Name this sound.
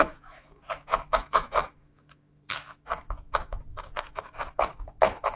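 felting needle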